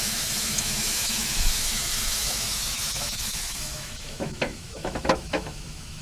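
Steam hissing steadily inside the open smokebox of an 1889 Porter wood-fired steam locomotive, cut down sharply about three and a half seconds in as the smokebox door is swung shut. Several short metal clanks follow as the door and its latch are secured.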